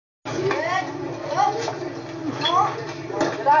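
Silence, then about half a second in the sound cuts in on spectators at a youth baseball game calling out, with repeated rising shouts and a few light metallic clinks.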